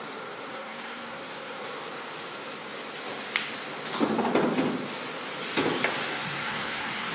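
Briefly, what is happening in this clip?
Pool shot on a coin-operated table.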